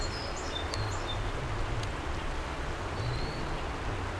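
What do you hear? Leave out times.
Steady rush of flowing creek water and wind buffeting the microphone.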